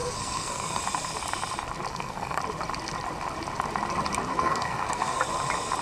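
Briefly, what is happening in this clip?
Scuba regulator breathing heard underwater: a steady muffled hiss.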